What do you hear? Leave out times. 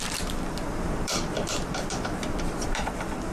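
Irregular metallic clinks, taps and scrapes of hard objects being handled.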